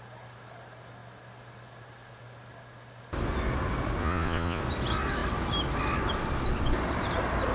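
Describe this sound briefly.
Varied tit calling, thin very high notes in short clusters.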